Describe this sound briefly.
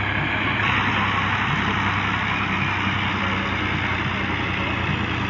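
Al-Ghazi farm tractor's diesel engine running steadily under load as it pulls a disc harrow through the soil.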